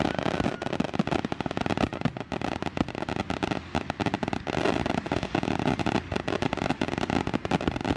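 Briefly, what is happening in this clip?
Fireworks finale barrage: a dense, continuous rapid-fire crackle of shells launching and bursting.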